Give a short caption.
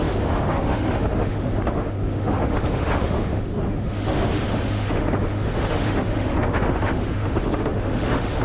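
Wind buffeting the microphone over a steady low engine hum and rushing water.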